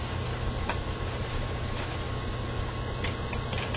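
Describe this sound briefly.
Scissors cutting through folded paper.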